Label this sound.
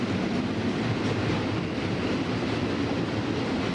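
freight train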